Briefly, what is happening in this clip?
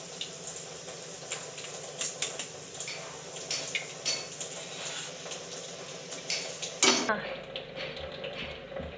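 Steel spoon scraping and clinking against a steel kadhai and a mesh strainer as fried boondi is scooped out of the oil.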